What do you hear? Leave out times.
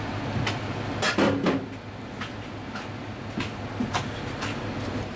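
Kitchen knife chopping herbs on a white plastic cutting board.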